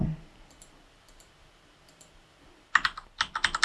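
Typing on a computer keyboard: a few scattered faint keystrokes, then a quick run of keystrokes near the end.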